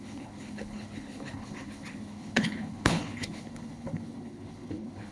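Scissors scraping and sawing at the seal sticker along the edge of a cardboard phone box. There are many small scratchy ticks, and two sharper clicks come about two and a half and three seconds in.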